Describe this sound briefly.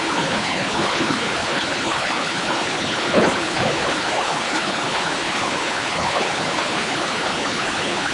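Heavy rain falling steadily on foliage and a wet concrete slab.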